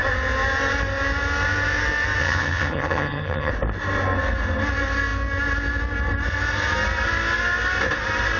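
Race car engine heard from inside the stripped cabin, revving hard under full acceleration. The pitch climbs for about three seconds and drops at a gear change about three and a half seconds in, then climbs again and drops at another gear change near the end.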